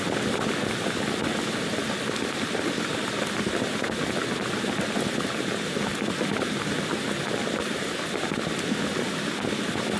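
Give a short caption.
Steady monsoon rain pouring down, with many separate drop hits standing out from an even hiss.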